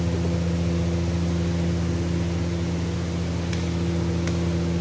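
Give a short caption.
Loud, steady mechanical hum at one constant pitch.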